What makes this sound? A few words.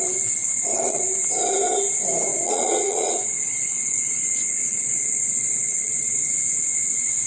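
howler monkey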